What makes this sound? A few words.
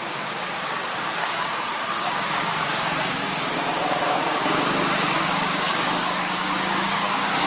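ambient noise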